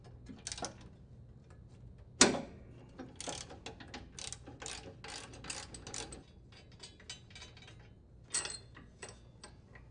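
A socket ratchet clicking in short runs as it unthreads a nut, with one sharp metal knock a little before the clicking starts.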